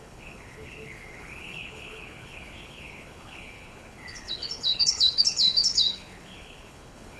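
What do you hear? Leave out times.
Forest birds singing.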